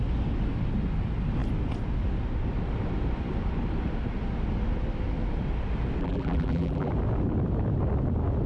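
Wind rushing over a microphone held out of the side window of a car moving at road speed, over the steady noise of the car and the road.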